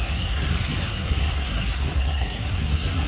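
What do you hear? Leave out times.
Steady low rumble with a faint even hiss above it, outdoor background noise with no distinct events.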